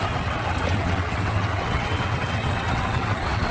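Steady rushing background noise, even throughout, with no distinct events.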